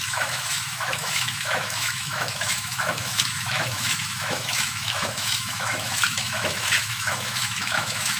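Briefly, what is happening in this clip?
Homemade 4-inch PVC hydraulic ram pump running.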